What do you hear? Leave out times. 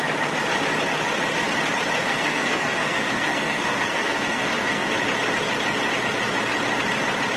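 Diesel engine of a 2006 Freightliner FLD120 dump truck, a 475-horsepower Caterpillar, running steadily while the hydraulic hoist raises the dump box.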